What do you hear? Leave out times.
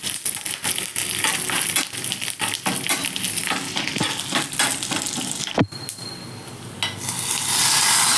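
Mustard seeds, urad dal and dried red chillies crackling and popping in hot oil in a small tempering pan, stirred with a metal spoon. After a short break, a louder, steady sizzle as the hot tempering is poured onto the coconut chutney, fading away as it is stirred in.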